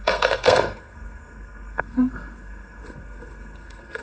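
Short crinkling and clicking of a clear plastic bag and small plastic robot-vacuum parts being handled, loudest about half a second in, with a single sharp click about two seconds in.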